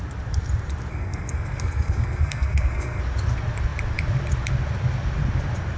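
Squirrels foraging through seed on snowy ground: scattered small clicks and ticks, a few sharper ones around two and a half and four and a half seconds in, over a steady low rumble.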